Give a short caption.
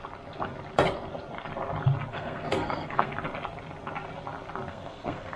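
Squid adobo with vinegar boiling in an aluminium pot, a steady bubbling and sputtering.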